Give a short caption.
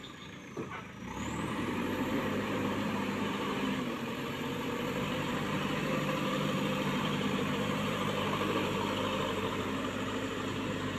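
JCB backhoe loader's diesel engine running as the machine drives away with a loaded front bucket.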